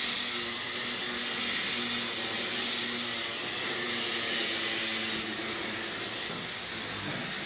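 A steady hissing, rushing noise of a machine running, with a faint low hum underneath.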